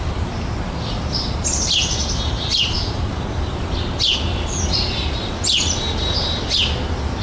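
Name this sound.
bird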